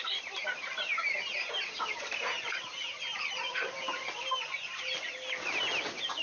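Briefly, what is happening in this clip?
A flock of young chickens clucking and calling continually while they feed at a trough, with many short high calls.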